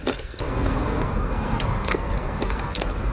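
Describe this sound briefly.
Steady traffic noise from a road, with a few sharp clicks of plastic tackle boxes being handled.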